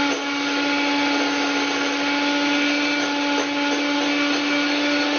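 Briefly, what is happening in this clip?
White electric hand mixer running steadily at a constant pitch, its beaters whipping egg whites in a glass bowl.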